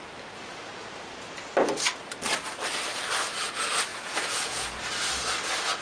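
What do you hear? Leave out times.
Hands handling a model rocket body tube.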